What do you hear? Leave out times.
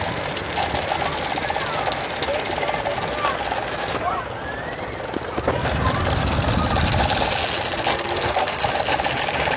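Outdoor park ambience: distant voices over a steady background noise.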